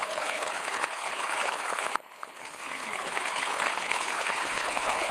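Audience applauding in a large hall, a dense patter of many hands clapping. It drops off sharply about two seconds in, then swells again.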